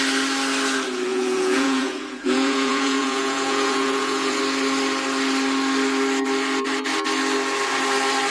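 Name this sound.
steam whistle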